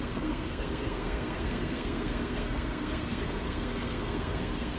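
Steady background noise, an even hiss with a low rumble underneath, holding level throughout.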